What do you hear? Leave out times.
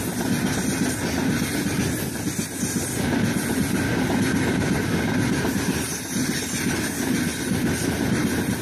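Freight train's open-top gondola wagons rolling past on the rails, a steady loud rumble of steel wheels on track.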